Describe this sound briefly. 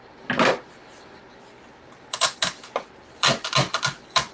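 Sharp clicks and rustles of artificial flower stems and leaves being handled and pushed into a foam-filled flower container.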